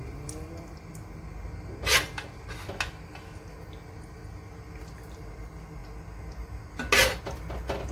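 A serving spoon scraping and clinking against a metal cooking pot and serving dish while curry is spooned out, with two sharp clinks, one about two seconds in and one near the end, over a low steady hum.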